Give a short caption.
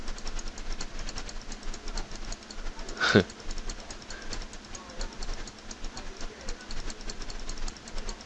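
Computer mouse clicking rapidly and steadily as stitch points are placed one by one in embroidery digitizing software.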